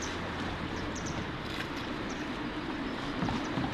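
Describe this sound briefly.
Steady rush of river water, with a faint low hum beneath it and a few short, high chirps scattered through.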